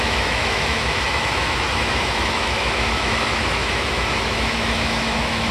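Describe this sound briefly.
Seibu 2000 series electric train running at a steady speed: a constant rumble of the wheels on the rails, with a steady low hum that drops out briefly a few times.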